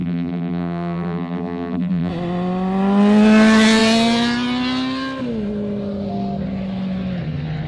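Motorcycle engine accelerating past close by, its pitch climbing and dropping sharply about two seconds in at a gear change, then climbing again. It is loudest about four seconds in as it passes, and the pitch drops again about five and a half seconds in.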